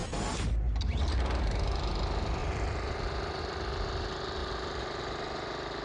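Small gasoline lawn mower engine running steadily. It comes in about half a second in, is loudest early on, and fades out near the end.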